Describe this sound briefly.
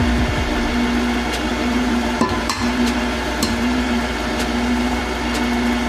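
KitchenAid stand mixer running on low speed: a steady motor hum with the beater turning in the batter bowl.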